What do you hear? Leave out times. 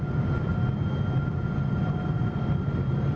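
Boeing 777-200 cabin noise on descent: the jet engines and rushing air make a steady deep rumble, with a few faint steady whining tones over it.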